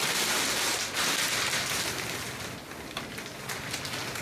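Clear plastic wrapping rustling and crinkling as it is pulled down off a mattress, loudest in the first second and softer after.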